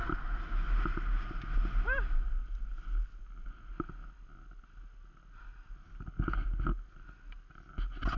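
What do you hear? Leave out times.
Skis running and scraping over packed snow, with wind buffeting a helmet-mounted GoPro's microphone in a low rumble and irregular clicks and knocks from the skis.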